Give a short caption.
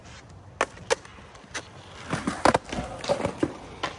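Skateboard urethane wheels rolling on concrete, broken by a dozen or so sharp clacks and knocks as the board's tail pops and the board lands on concrete during repeated nose manual attempts.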